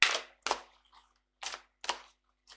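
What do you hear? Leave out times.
A deck of Nature's Whispers oracle cards being hand-shuffled.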